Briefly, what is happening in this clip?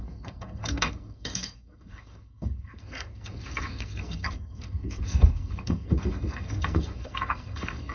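A 21 mm wrench working the bottom mounting nut of a rear shock absorber.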